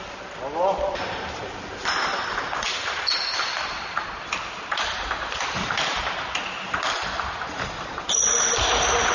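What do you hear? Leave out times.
Table tennis rallies: the celluloid ball clicks off the bats and the table in quick, irregular runs, with short gaps between points.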